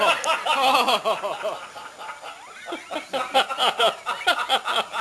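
People laughing and chuckling, with a quick run of short laughs in the second half.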